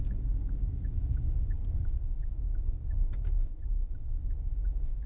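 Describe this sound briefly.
Car driving along a road, heard from inside the cabin.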